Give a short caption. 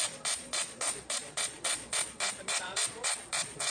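Tesla coil firing.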